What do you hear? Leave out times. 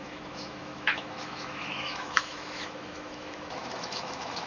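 Fish sauce glaze simmering in a pan around a mackerel steak, a steady bubbling sizzle.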